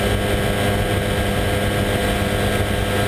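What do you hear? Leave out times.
Motorised hang-glider (weight-shift microlight trike) engine and propeller running steadily in cruise flight, with a heavy rush of wind over the microphone.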